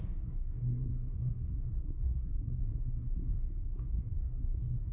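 Steady low hum of room tone, with a faint click about four seconds in.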